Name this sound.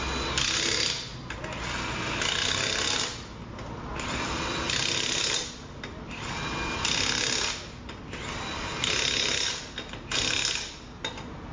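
impact wrench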